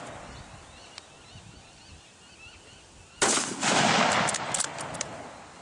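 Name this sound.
rifle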